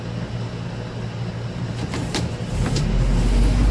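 Several sharp plastic clicks and knocks, a few about two seconds in and one near the end, as the front grille of a Cadence electric fan is handled and fitted, over a steady low hum. A low rumble swells in the last second and a half.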